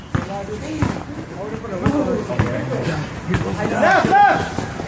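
A basketball bouncing on an outdoor hard court, heard as scattered single thuds, mixed with players' voices calling out across the court. A shout about three and a half seconds in is the loudest sound.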